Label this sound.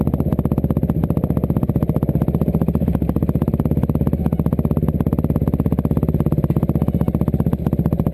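dirt bike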